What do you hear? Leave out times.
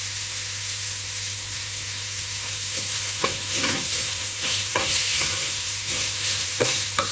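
Shredded cabbage sizzling as it fries in oil in a stainless steel pan, stirred with a wooden spatula that knocks against the pan now and then.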